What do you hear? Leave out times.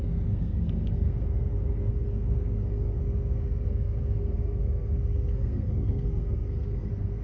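Combine harvester running steadily, heard from inside its cab, while the unloading auger empties grain into a field bin: a steady low rumble with a constant hum.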